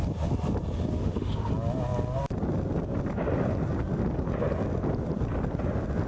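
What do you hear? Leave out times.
Renault Clio R3 rally car's engine revving hard as it accelerates past close by, its pitch rising and falling through quick gear changes.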